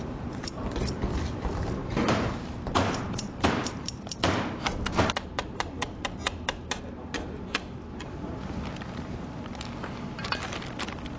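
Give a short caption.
Wire whisk working whipped cream into custard cream in a stainless-steel bowl: soft stirring and scraping.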